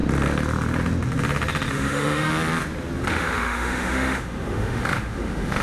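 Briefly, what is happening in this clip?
Yamaha RX-King's two-stroke single-cylinder engine under way through a stock-look Packing Power muffler, its revs climbing and dropping back several times as the throttle is worked.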